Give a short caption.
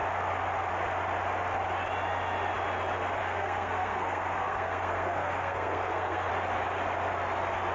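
Ballpark crowd noise, a steady din with a few faint high whistles, over a constant low hum.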